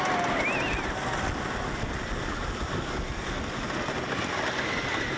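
Great Coasters International wooden roller coaster train running fast along its wooden track, a loud, steady low rumble, with riders' yells and screams rising over it briefly near the start and again toward the end.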